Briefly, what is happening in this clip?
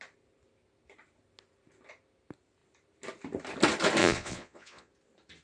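Kittens play-fighting: irregular bursts of scuffling and scrabbling as paws and bodies scramble on a hard windowsill and a mat, with short quiet gaps between bouts.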